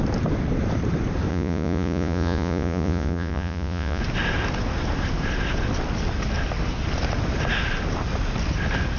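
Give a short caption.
Wind buffeting the microphone of a camera on a mountain bike riding fast down a dirt forest trail, with tyres running over the dirt. Scattered clicks and knocks come from the bike rattling over bumps.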